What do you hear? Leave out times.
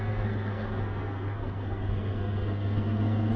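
Classic Mini's engine heard from inside the car, running at low speed with its note slowly sinking and rising with the throttle.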